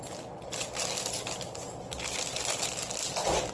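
Small clear plastic parts bag crinkling and crackling as hands work it open, with a sharper knock about three and a half seconds in.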